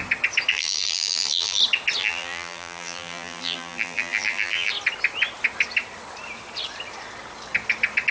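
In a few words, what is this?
bird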